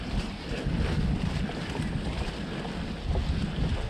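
YT Jeffsy mountain bike ridden up an overgrown grassy trail: tyre noise and long grass brushing against the bike and rider, with a few faint ticks from the bike, under low wind rumble on the camera microphone.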